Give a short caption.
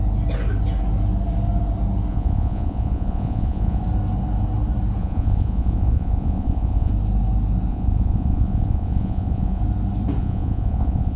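Pesa Elf electric multiple unit running along the line: a steady low rumble with a steady mid-pitched whine over it.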